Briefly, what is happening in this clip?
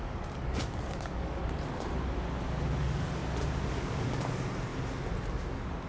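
Footsteps on dry leaves and twigs, with scattered irregular crackles and snaps, over a steady low rumble of city traffic.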